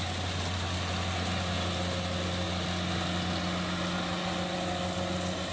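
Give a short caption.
Kubota DC68G combine harvester's diesel engine running steadily as it cuts rice. The hum grows steadily louder as the machine comes closer.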